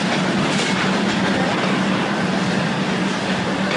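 Darjeeling Himalayan Railway narrow-gauge toy train running, a steady low hum under rolling noise, with a few wheel clicks over rail joints and a sharper knock near the end.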